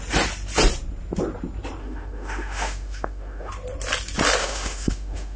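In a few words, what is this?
handling noise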